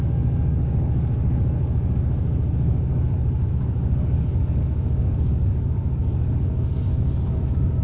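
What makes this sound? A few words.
locomotive engine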